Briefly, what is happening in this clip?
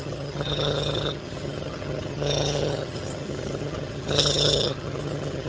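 Black-and-white tuxedo cat purring contentedly while being scratched under the chin.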